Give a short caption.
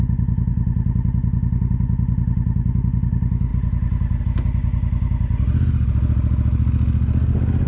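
Honda Africa Twin's parallel-twin engine idling steadily.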